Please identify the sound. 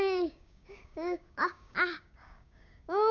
Sound effects > Human sounds and actions
Child Talk V2 1 Year Old Liam Talking Happy + Unhappy Humdrum
Recording of 1 year old sad and happy version 2
cry, baby, child, infant, human